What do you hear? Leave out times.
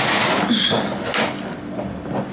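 A cardboard box being opened and the packaging inside handled.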